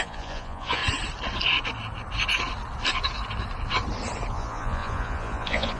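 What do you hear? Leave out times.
Camera handling noise: fabric rubbing and scraping over the microphone, with a few faint clicks, over a low rumble.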